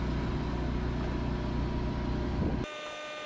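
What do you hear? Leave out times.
Electric motor of a power patio awning running as the awning rolls out, a steady mechanical hum.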